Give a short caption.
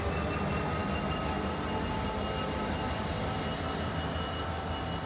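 Class 66 diesel locomotive's two-stroke V12 engine running under power as the train of coaches passes.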